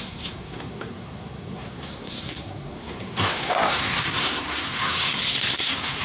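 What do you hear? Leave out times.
Paper towel crinkling and rustling in the hands as it grips and peels the silvery membrane off a rack of raw pork ribs.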